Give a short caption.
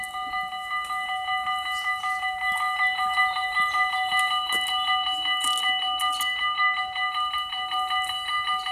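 Dutch level-crossing warning bells, two of them, ringing rapidly as the half-barriers come down.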